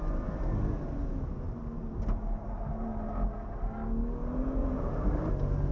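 BMW M2's turbocharged inline-six heard from inside the cabin, pulling hard on an autocross run. The engine pitch sags as the car slows for a corner, then climbs again as it accelerates out.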